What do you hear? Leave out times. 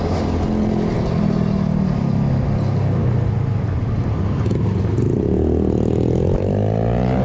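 Trail motorcycle engine under way, revving up and easing off again and again.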